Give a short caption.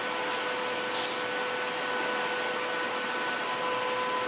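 The booster pump built into an instant electric water heater runs steadily with a constant whine, turned up to raise the water pressure. Water rushes from the outlet.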